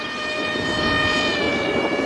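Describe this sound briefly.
Radio-controlled model airplanes flying overhead: the steady whine of their motors and propellers, shifting up and down in pitch.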